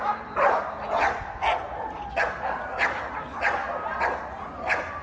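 A dog barking over and over in a steady rhythm, about ten sharp barks, roughly one every half second or so.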